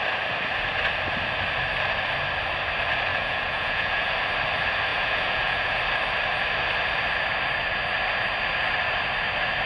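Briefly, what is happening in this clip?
Scanner radio static.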